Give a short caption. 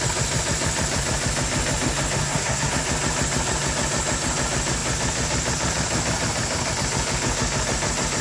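Industrial pattern sewing machine stitching at speed in a fast, even rhythm.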